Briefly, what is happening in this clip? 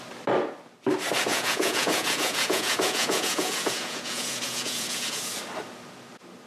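Green abrasive scouring pad scrubbed back and forth over the stainless steel silencer of a Husqvarna TR 650 Strada in runs of quick strokes with short pauses, cleaning the dirt off the metal.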